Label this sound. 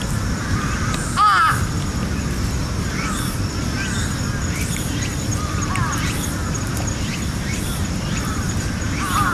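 crow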